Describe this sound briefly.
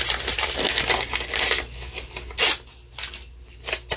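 Crinkling and rustling of a crumpled sheet being pressed and dabbed onto wet spray paint by a gloved hand.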